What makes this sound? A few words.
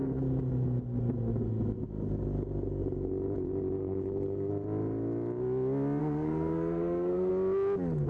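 motorcycle engine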